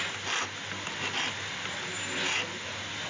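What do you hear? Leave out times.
Hand file rasping across a brass key blank as it is shaped by hand, in quick runs of back-and-forth strokes with short pauses between runs.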